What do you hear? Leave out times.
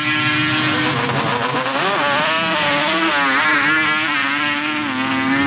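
Unlimited sand drag ATV engines run at wide-open throttle down the strip over several passes. The engine note climbs and drops back in pitch over and over.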